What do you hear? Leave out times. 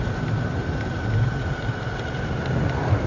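Wind buffeting the microphone over the steady running of a vehicle on the move, with a faint steady high whine throughout.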